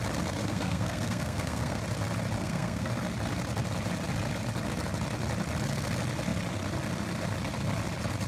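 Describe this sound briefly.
Four nitro-burning drag racing cars at the starting line, their engines running with a loud, steady rumble.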